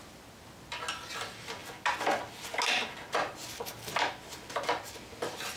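A string of short, irregular scrapes and rustles from a gloved hand working the dipstick in the oil fill tube of a Briggs & Stratton 6.5 Intek OHV lawn mower engine. The loudest scrape comes about three seconds in.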